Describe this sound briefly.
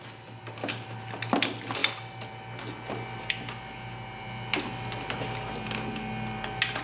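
Pneumatic air ratchet running in short bursts as it drives bolts in.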